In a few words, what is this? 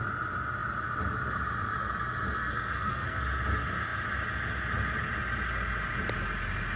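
engine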